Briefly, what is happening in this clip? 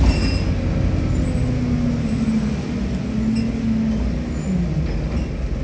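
Alexander Dennis Enviro200 single-deck bus heard from inside the saloon.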